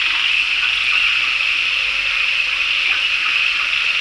蓮華池藥用植物標本園, Yuchi Township - Frogs chirping
Frogs chirping
Binaural recordings
Sony PCM D100+ Soundman OKM II